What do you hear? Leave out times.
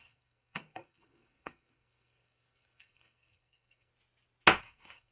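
Sharp knocks of a meat cleaver striking a plastic cutting board while rabbits are dressed: about six loud strikes at uneven intervals, with softer taps and clicks between them.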